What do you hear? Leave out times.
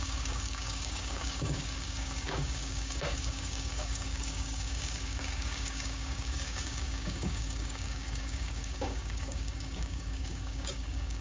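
Egg and greens sizzling in a nonstick frying pan as they are stirred and scrambled with wooden chopsticks, with a few light taps of the chopsticks on the pan.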